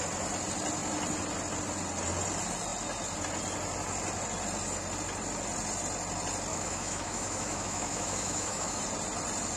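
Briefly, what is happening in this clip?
DT-75 crawler tractor's diesel engine running steadily as the tractor drives slowly over snow, with a steady high hiss over it.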